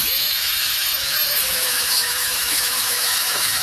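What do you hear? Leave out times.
Handheld electric disc sander grinding on the steel body panel of a bus, a continuous grinding whir. Its motor pitch dips and recovers now and then as it is pressed against the panel. It is sanding rust spots and paint blisters back to bare metal before they are filled with epoxy putty.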